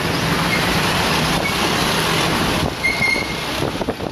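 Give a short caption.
A truck driving in traffic.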